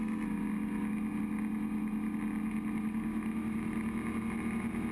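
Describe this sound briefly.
Ilmor 725 hp V-10 powering a speedboat at high speed, a loud, steady engine note.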